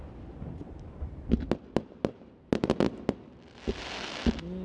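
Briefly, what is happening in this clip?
Fireworks display.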